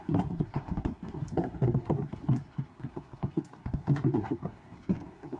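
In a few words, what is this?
goat hooves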